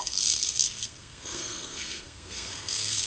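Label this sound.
safety razor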